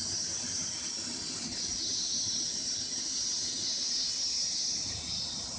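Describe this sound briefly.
Medical helicopter's turbine engine and main rotor running at lift-off power as it rises off the helipad and hovers: a loud, steady high-pitched turbine whine over the rotor's rush.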